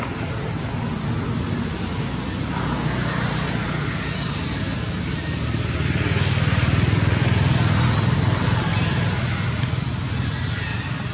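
Steady outdoor background noise: a low rumble with hiss above it, swelling and easing slowly without any distinct call or knock.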